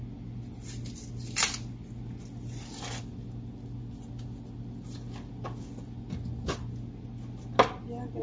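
Dry, papery onion skin crackling and tearing as a whole onion is peeled by hand, with sharp clicks about one and a half seconds in and again near the end, over a steady low hum.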